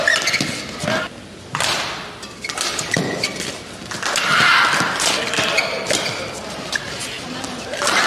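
Badminton rally: rackets sharply striking the shuttlecock back and forth at irregular intervals of about a second, with short squeaks of court shoes between the hits.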